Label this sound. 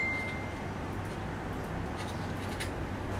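bottom bracket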